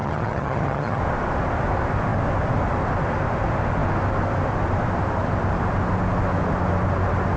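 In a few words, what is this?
engine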